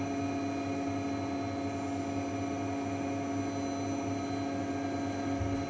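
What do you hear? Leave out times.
1992 Reishauer RZ 362A gear grinding machine running with a steady hum made of several held tones.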